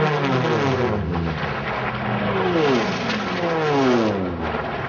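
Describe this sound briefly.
Piston-engined Unlimited-class racing warbirds flying past one after another at full power. Each engine note drops in pitch as a plane goes by, with several pass-bys in turn.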